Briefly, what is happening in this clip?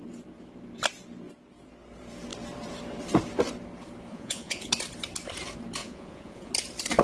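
Gloved hands stuffing a hollowed-out eggplant with rice filling over a plastic tub: scattered clicks, knocks and soft handling noises. A steady low hum runs underneath.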